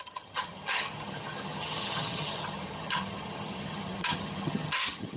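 Five sharp gunshots at uneven intervals, the loudest about a second in and near the end, each followed by a short echo.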